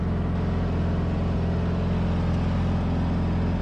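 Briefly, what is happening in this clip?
John Deere 420 garden tractor's Onan twin-cylinder engine running steadily as the tractor drives along a gravel driveway.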